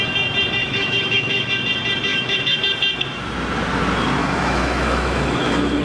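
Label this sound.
vehicle horn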